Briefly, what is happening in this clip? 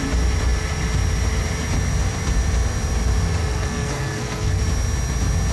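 Electric RC helicopter with T-REX 500 mechanics, heard from the onboard camera in flight. A steady high motor whine sits over a heavy, uneven low rumble of rotor noise.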